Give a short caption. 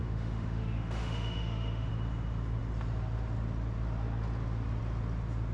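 A steady low hum and rumble.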